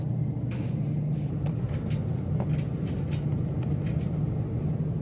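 Steady low rumble of grocery-store noise, with a run of sharp clicks and knocks in the middle from items and the cart being handled.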